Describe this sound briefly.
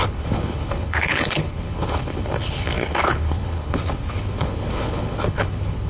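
Pages of a hardcover picture book being opened and turned: a few brief paper rustles and scrapes.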